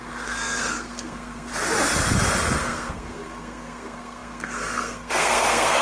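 A man breathing heavily through his nose close to the microphone: two breaths, each a soft intake followed by a louder exhale, the first exhale about one and a half seconds in and the second near the end.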